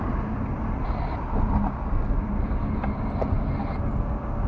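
Steady engine and tyre rumble heard from inside a moving car's cabin, with a low hum and a few faint clicks about a second and a half and three seconds in.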